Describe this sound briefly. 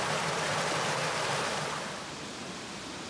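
Small mountain brook rushing over rocks in shallow cascades: a steady rush of running water.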